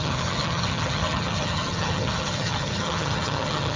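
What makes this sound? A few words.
combine harvester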